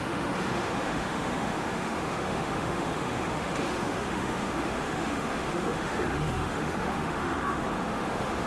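Piper PA-46 single-engine light aircraft taxiing, its engine running steadily.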